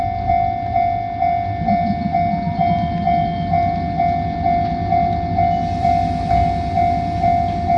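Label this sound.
level crossing bell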